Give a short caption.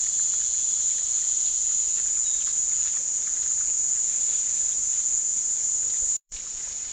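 Steady high-pitched drone of forest insects.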